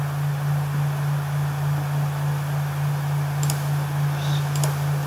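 A steady low electrical hum over a background hiss, with a few sharp mouse clicks near the end.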